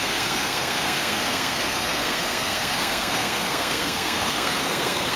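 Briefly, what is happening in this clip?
Large waterfall with a heavy flow of white water, its falling water making a steady, dense rush that does not change.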